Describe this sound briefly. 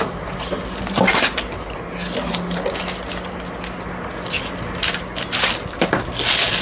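Plastic packaging and bubble wrap crinkling in several long stretches as tool parts are unwrapped from a cardboard box, with scattered sharp knocks and clicks of parts being handled and set down.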